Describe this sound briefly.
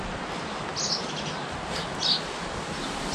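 Small birds chirping in short, scattered calls over a steady outdoor background hiss.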